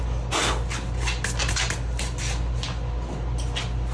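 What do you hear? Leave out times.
Clear plastic sheeting and towels being handled around a marble figure, with a couple of soft knocks.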